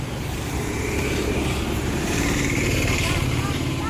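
A motor engine running steadily, with a low, even drone that grows a little louder in the second half.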